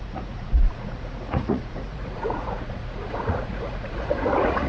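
Small waves lapping and sloshing at the lake shore, an irregular watery splashing that picks up in the second half. A short low thump a little under a second in, like wind buffeting the microphone.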